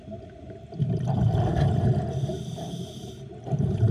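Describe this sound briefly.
Scuba diver breathing through a regulator underwater.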